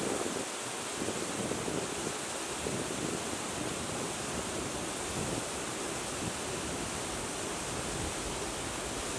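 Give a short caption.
Small waterfall spilling over a rock ledge into a shallow creek: a steady, even rush of falling water.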